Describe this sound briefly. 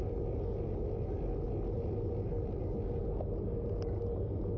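Steady wind rush over the camera microphone mixed with tyre-on-asphalt noise from a road bike rolling at speed, with a constant hum and a few faint ticks.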